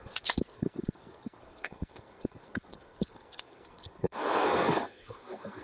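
Plastic bag of candle wax crinkling as lumps of wax are broken off and tipped onto a wooden table, with many small clicks of pieces landing. About four seconds in there is a louder rustle lasting under a second.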